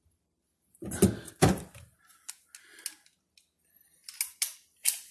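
Metal clicks and clunks of a large adjustable wrench being taken off the sink drain's nut and put down, with two heavier thuds about one to one and a half seconds in, then a few lighter clicks every half second or so.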